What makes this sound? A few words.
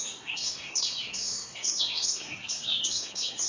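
songbird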